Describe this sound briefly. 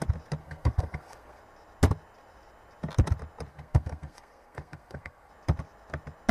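Computer keyboard and mouse clicking: scattered single clicks.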